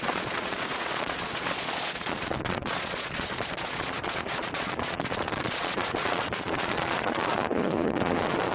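Strong wind in 25–30 knots buffeting the microphone on a small sailing yacht: a loud, steady rush broken by frequent sharp crackles.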